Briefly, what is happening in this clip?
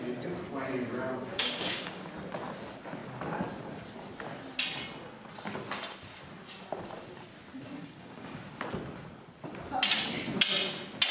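Two fencers sparring with longswords on a wooden floor.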